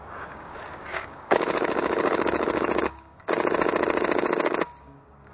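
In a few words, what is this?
airsoft rifle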